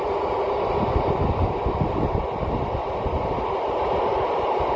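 Steady static hiss from an Icom IC-2730A FM transceiver's speaker, turned up while it waits for the satellite pass. Wind buffets the microphone underneath in an uneven low rumble.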